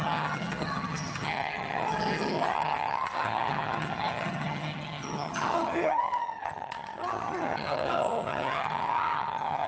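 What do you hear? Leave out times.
A basketball being dribbled on a hardwood gym court, with the voices of players and spectators talking and calling out all through.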